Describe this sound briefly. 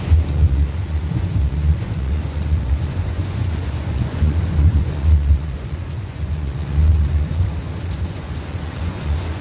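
Steady rain hiss.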